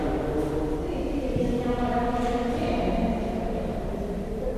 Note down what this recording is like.
Recorded with a Tascam DR-700 in a Church S. Giovanni, APM PLAY IN workshop 2016. First Day